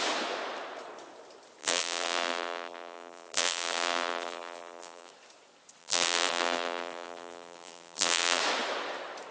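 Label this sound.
rifle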